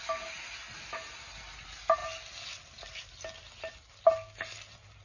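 A metal cooking utensil stirring and knocking against a frying pan: about nine sharp knocks that each ring briefly at the same pitch, the loudest about two and four seconds in, over a faint sizzle of food frying.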